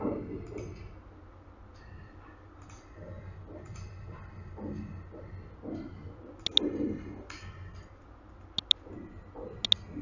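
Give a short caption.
Computer keyboard being typed on: irregular soft key taps.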